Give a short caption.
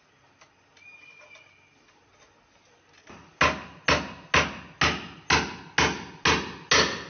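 Hammer striking the anchor bolts of a metal AC mounting bracket, driving them into a masonry wall.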